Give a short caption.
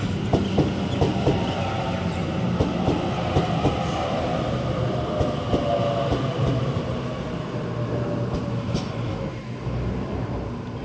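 Electric suburban train moving along a station platform: a steady rumble.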